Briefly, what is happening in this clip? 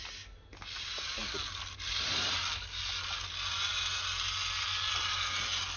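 Small electric gear motors of a toy transforming remote-control car whirring as it unfolds from a car into a standing robot and folds back into a car.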